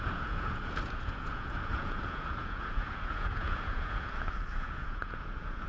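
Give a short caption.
Wind noise rushing over the camera microphone, with skis sliding and scraping on packed snow, and a few clicks.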